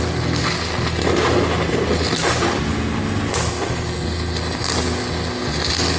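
Stick welding arc from a giant 3/4-inch Comet F25 electrode running at about 1000 amps DC: a steady crackling sizzle over a low steady hum, with a sharp pop about once a second.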